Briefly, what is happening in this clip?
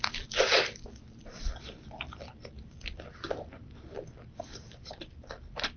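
A KFC spicy chicken sandwich being bitten and chewed: dense, irregular crunching from the fried chicken breading, with a few low thumps.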